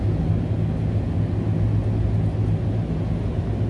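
Steady low machinery hum of running rooftop HVAC equipment, even and unbroken.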